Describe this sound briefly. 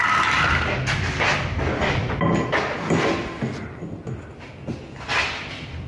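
Steel pry bar levering the rusty, bent wheel-arch sheet metal of a ZAZ-965 Zaporozhets, straightening the body panel by force. It comes as a series of separate scrapes and creaks of strained metal.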